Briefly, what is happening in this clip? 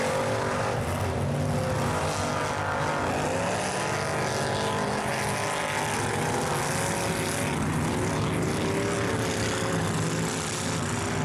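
Lifted square-body Chevy mud trucks running through a mud bog pit on big tires: the engine revs hard and its pitch rises and falls repeatedly, with a steady wash of spray and tire noise underneath.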